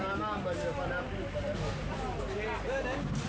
Aurora, Torino, Italy - Piazza della Repubblica market/mercato
19 March 2015, 09:02